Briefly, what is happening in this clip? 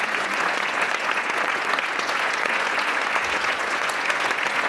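Theatre audience applauding.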